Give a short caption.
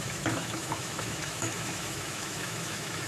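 Onions and tomatoes frying in hot mustard oil in a kadai: a steady sizzle, with a few light clicks now and then.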